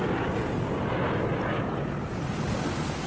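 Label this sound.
aircraft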